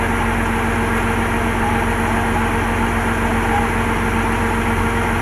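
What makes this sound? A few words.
combine harvester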